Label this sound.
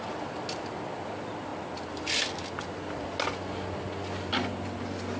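wooden panel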